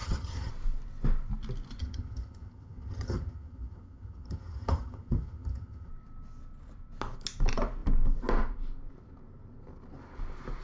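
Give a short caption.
Plastic wrapping being torn and crinkled off a sealed hockey card box, with the cardboard box and its lid handled.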